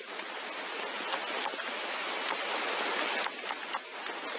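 Steady microphone hiss that slowly grows louder, broken by about six short, sharp clicks, the loudest right at the start, as lines and labels are drawn on the computer.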